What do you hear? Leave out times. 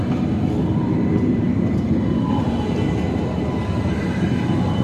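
Indian Railways train heard from an open carriage doorway.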